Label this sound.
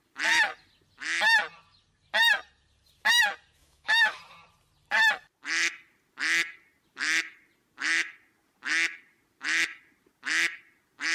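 waterfowl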